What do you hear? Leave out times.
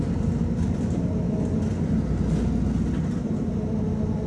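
Cabin sound of a LiAZ-5292.22 city bus under way: the diesel engine and drivetrain run steadily with a low hum whose pitch rises and falls a little, and brief rattles from the body now and then.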